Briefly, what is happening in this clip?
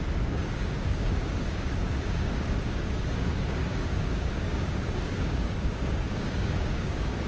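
Huka Falls on the Waikato River: a great volume of water rushing out of a narrow rock ravine and over the falls into the pool below, a loud, steady rushing with no let-up.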